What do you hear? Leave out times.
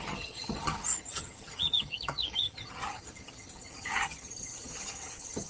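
Hands rubbing and squeezing pieces of para fish in salted water in a clay bowl, with wet squelching and small splashes.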